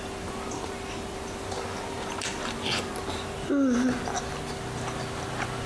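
A toddler chewing a mouthful of food with her lips closed, with a couple of faint clicks, and one short hum from her about three and a half seconds in that falls in pitch.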